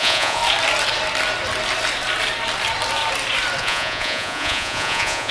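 Church congregation's overlapping voices during prayer, with scattered clapping. No single voice stands out.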